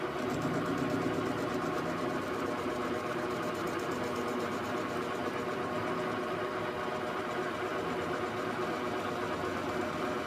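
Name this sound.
lathe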